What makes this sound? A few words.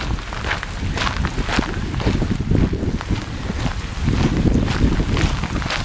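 footsteps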